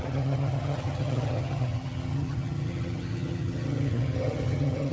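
Porsche Carrera GT's V10 engine through a straight-pipe exhaust, running at low revs with a deep, steady note as the car rolls past and pulls away; the pitch steps up a little about four seconds in.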